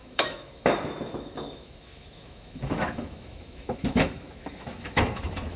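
Hammer blows on the steel front hub in the steering knuckle, driving the wheel hub and bearing out: two sharp metallic strikes about half a second apart near the start. Several more metal knocks and clanks follow about two and a half to four and a half seconds in.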